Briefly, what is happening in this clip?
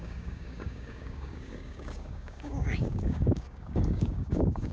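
A person running while carrying a phone.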